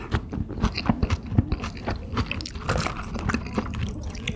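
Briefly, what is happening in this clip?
A person eating: steady chewing with frequent crunchy bites, irregular and continuous, as black-bean noodles, fried pork and kimchi are chewed.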